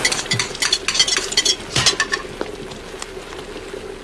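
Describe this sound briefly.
Crockery and cutlery clinking and knocking.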